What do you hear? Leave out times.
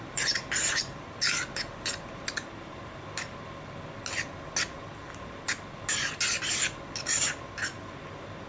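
Plastic spork scraping and stirring against the inside of a soup bowl: short rasping strokes in clusters, with pauses between them.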